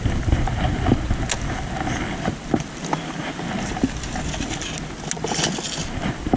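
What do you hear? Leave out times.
Wind and water lapping against a small fishing boat, a low steady rumble, with several sharp clicks and knocks scattered through it.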